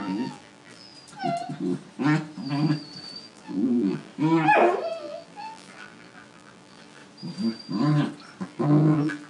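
Dogs vocalizing in rough play: a run of short growling and whining calls, with a louder whine that rises and falls about four seconds in, and a lull of a couple of seconds after it.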